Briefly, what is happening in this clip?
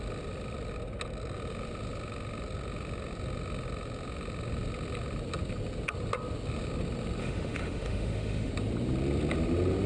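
Steady wind and road rush on an action camera's microphone while riding a bicycle through city traffic.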